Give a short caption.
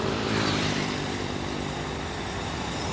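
Heavy diesel engines running: a prime-mover truck pulling a lowboy trailer and a tracked rice combine harvester. The engine sound changes abruptly a few times.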